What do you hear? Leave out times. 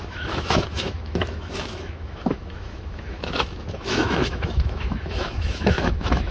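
Scuffing and rustling of a quilted PVC faux-leather floor mat being slid into a car's footwell and pressed down by hand, with scattered light taps and knocks.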